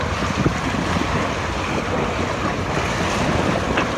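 Wind buffeting the microphone over water splashing and rushing past the hull of a sailboat under sail in a choppy sea: a steady, rough noise with no distinct events.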